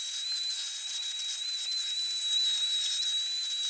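Vacuum cleaner running with its crevice nozzle sucking dust from a dryer's bearing housing: a steady rushing hiss with a thin high whistle over it that wavers slightly in pitch.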